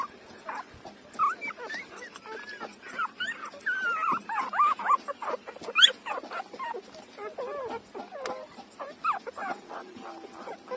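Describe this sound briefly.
Five-day-old puppies whining and squealing while they nurse.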